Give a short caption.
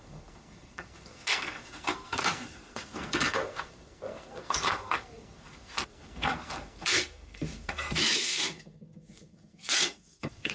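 Pencil scratching along a steel ruler over embossed sheet metal in several scratchy strokes, with clicks and taps as the ruler and metal strip are handled and set down on the wooden bench.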